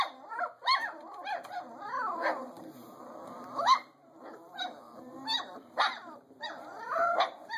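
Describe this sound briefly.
A litter of five-week-old Belgian Malinois puppies yipping, whining and barking over one another.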